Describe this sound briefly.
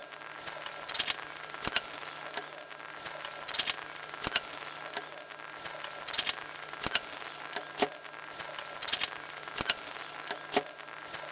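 A small motor driving a wooden stick-built drawing machine: a steady low hum with light clicks and ticks from the moving linkage and pencil arm.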